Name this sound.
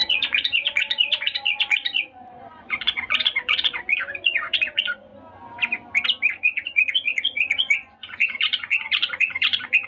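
bulbul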